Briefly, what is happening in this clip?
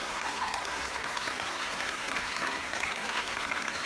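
Theatre audience applauding: many hands clapping in a dense, steady stream.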